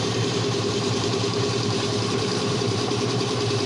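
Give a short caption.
An engine running steadily at a constant speed, a continuous drone that neither rises nor falls.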